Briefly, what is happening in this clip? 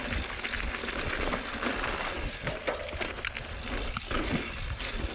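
Mountain bike being ridden along dirt singletrack.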